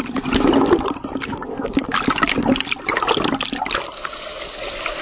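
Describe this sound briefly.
Water sloshing and splashing right at a camera held at the surface of a lazy river.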